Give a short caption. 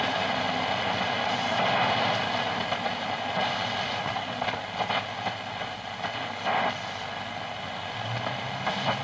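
Grundig 3160 tube radio being tuned between stations.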